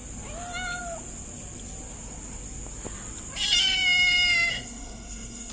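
Kitten meowing three times: a short call, then a longer and louder one, then another short one near the end.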